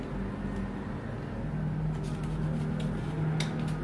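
A low, steady mechanical hum in the background, its pitch dropping a little about one and a half seconds in, with a few faint clicks of a pencil and tape measure handled on pattern paper.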